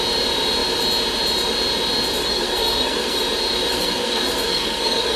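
Steady background hum and hiss with a faint high whine, with a few faint ticks.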